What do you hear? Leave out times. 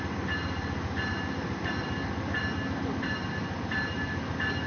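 Amtrak P42DC diesel-electric locomotive's V16 diesel engine running steadily with a high whine as it creeps forward through the switches, growing slightly louder as it nears.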